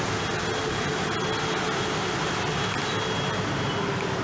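South Western Railway electric multiple unit running past the platform: a steady rumble of wheels on the rails with a faint, even whine.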